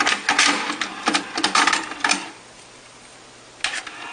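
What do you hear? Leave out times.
Technics RS-TR170 double cassette deck's mechanisms clicking and whirring as its front-panel buttons are pressed.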